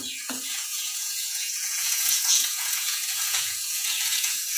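Carrot halwa mixture cooking in milk in a steel kadhai, with a steady sizzle as the milk reduces. A few short metal scrapes and clicks from a spatula stirring the pan come near the start and again past the middle.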